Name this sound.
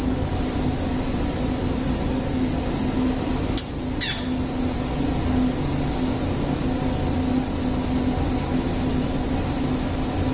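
machinery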